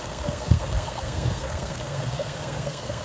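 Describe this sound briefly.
Small woodland stream running steadily.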